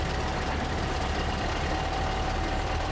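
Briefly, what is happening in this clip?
Small narrow-gauge diesel locomotive's engine running as it moves slowly along.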